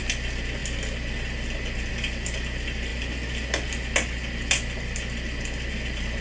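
Homedics Sound Spa clock radio playing its recorded 'Fireside' nature sound through its speaker: a crackling fire, with scattered sharp pops over a steady low hum.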